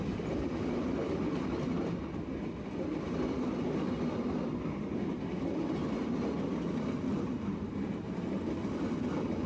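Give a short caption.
A long diesel-hauled passenger train passing close by.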